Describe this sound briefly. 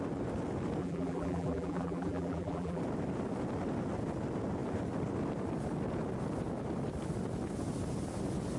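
A 90 hp outboard motor running steadily at speed on a small open boat, with wind buffeting the microphone and water rushing past the hull.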